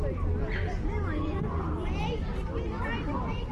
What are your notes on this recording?
A sunny day in a busy town centre play area.